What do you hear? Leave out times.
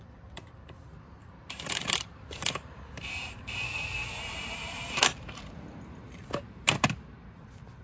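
Scattered metal clinks and knocks of tools and steel steering linkage parts being handled on pavement.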